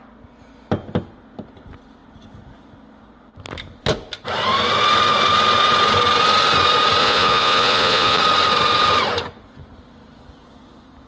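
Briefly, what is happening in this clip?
The built-in conical burr grinder of a Breville Barista Express espresso machine running, grinding coffee beans straight into the portafilter, with a steady whine.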